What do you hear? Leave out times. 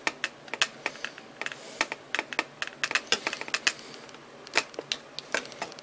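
Small metal tools and hardware clicking and tapping as a wrench turns nuts onto bolts through an aluminium panel.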